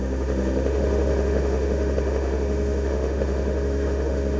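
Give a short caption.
Nissan 370Z's VQ37VHR V6 starting cold through new long-tube headers and a Torqen catback exhaust.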